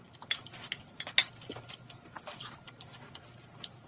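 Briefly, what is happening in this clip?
Close-up eating sounds: chewing and slurping of ramyeon porridge.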